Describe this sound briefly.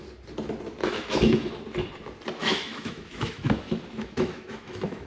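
Cardboard shipping box being opened by hand: an irregular run of scrapes, rustles and knocks as the tape is worked loose and the flaps are pulled apart.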